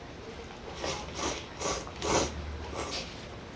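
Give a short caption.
Noodles being slurped from a cup of instant ramen.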